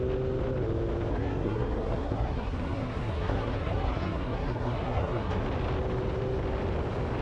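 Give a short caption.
Yamaha MT-09 three-cylinder motorcycle engine running while riding at speed, with heavy wind rush over the microphone.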